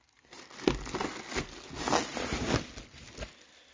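Clear plastic wrapping crinkling in irregular bursts as it is pulled off a cardboard box.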